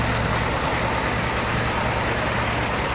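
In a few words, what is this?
tractor engine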